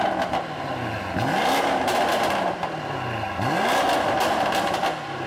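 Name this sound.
car exhaust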